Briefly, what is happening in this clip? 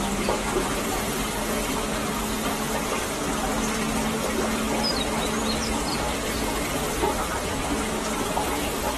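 Outdoor ambience: a steady hiss like running water, with a few short bird chirps now and then and a very high insect drone that comes and goes.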